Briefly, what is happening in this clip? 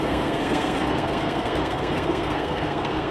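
ALCO FPA and S1 diesel locomotives running close by, their engines making a steady rumble, with a few sharp clanks and a brief high wheel squeal or two as the lashup works through the yard.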